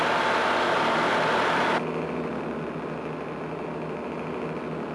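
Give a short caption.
Car and heavy diesel truck engines running at highway speed on a film soundtrack. The engine tone and loudness change abruptly several times.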